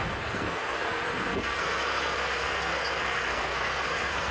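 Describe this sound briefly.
TYM 5835R compact tractor's diesel engine idling steadily.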